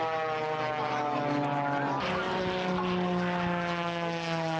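Propeller-driven Extra 300-series aerobatic plane flying a low pass, its piston engine and propeller droning steadily and sliding slowly down in pitch. A second drone comes in about halfway through.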